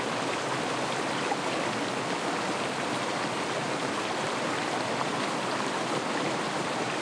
Mountain River
Noise of a small river in the mountains. Please write in the comments where you used this sound. Thanks!
creek, current, field-recording, flow, nature, river, stones, stream, water, waterfall